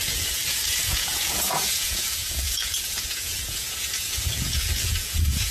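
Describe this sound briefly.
Chopped soup greens and onions sizzling as they fry in a Dutch oven, stirred with a utensil that scrapes and clicks against the pot now and then.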